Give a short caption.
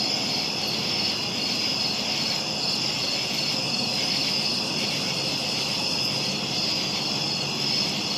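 Crickets chirping steadily, several high pulsing trills overlapping in a continuous chorus.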